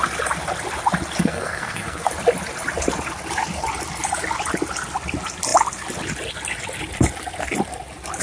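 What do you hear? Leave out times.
Shallow rocky creek trickling faintly over stones, with scattered small clicks and ticks.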